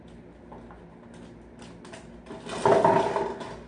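Arrows knocking and sliding against a homemade cardboard-tube back quiver made of taped Pringles cans: a few light clicks, then a louder scraping rattle with a hollow ring from the tube for about a second near the end.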